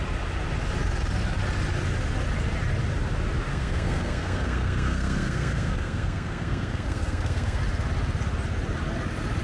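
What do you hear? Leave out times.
Street traffic.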